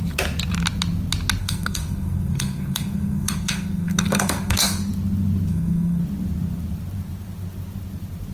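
A string of light clicks and taps from hands handling a metal snap hair clip and small craft pieces at a table. There are about a dozen sharp clicks over the first four seconds, then a quick cluster with the loudest tap about five seconds in, over a low steady hum.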